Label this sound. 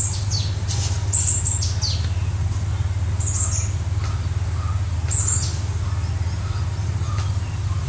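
bird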